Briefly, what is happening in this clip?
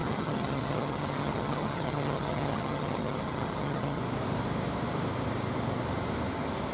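Steady rush of breaking surf.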